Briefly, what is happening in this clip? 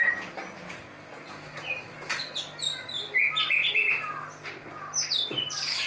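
White-rumped shamas of a mating pair calling.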